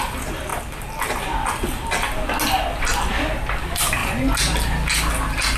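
Close-miked chewing of beef patty and rice: irregular wet mouth clicks and smacks at a low level.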